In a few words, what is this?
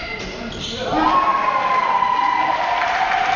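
basketball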